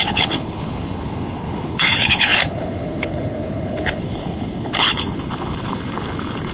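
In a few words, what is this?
pot lid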